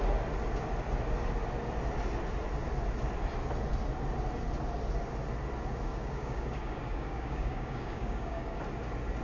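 Interior of a SEPTA Market-Frankford Line train running on elevated track: a steady rumble of wheels and running gear with a faint wavering whine, slowly getting quieter as the train slows for a station.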